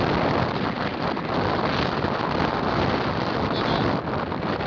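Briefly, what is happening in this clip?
Strong wind blowing across a phone's microphone: a loud, steady rush of noise.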